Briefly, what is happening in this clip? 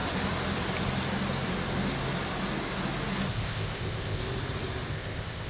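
Motor vehicles driving through floodwater on a street: a steady wash of splashing, churning water and traffic noise.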